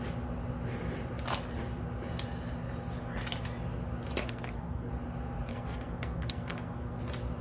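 Small paper muffin-mix packets being handled on a kitchen counter: scattered rustles and sharp clicks over a steady low hum.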